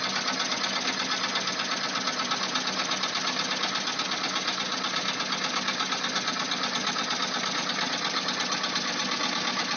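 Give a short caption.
Toy live-steam engine running fast, a rapid even chuffing with steam hiss that grows louder.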